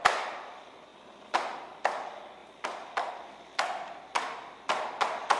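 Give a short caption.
A steady rushing noise.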